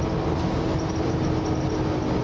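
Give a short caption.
Volvo B7TL double-decker bus under way, heard from inside the upper deck: a loud vacuum-cleaner-like 'hoover' whine over the engine drone and road noise, its pitch rising and falling several times as the bus changes speed.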